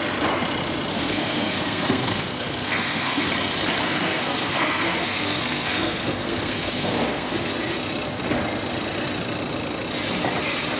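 Factory machinery running with a steady, dense mechanical noise.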